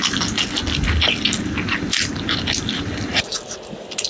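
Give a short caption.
Close-miked wet eating sounds: fingers squishing curry-soaked rice, with chewing and wet lip smacks making a dense run of small sticky clicks.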